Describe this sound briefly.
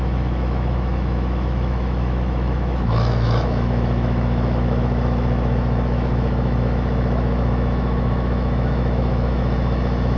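Ice cream truck idling, a steady low engine hum.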